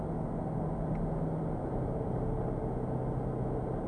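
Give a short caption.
In-cabin sound of a Skoda Octavia RS 4x4's 2.0 TDI diesel engine cruising steadily, under a constant rush of tyre and road noise.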